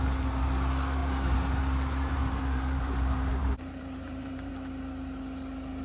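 Mahindra Scorpio N SUV running with a heavy, steady rumble of wind on the microphone. About halfway through, the sound cuts abruptly to a quieter, steady engine hum as the SUV creeps over a muddy off-road course.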